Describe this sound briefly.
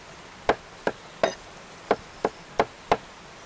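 Cleaver mincing fish paste with garlic and chilies on a thick wooden chopping board.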